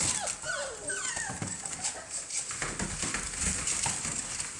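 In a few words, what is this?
puppy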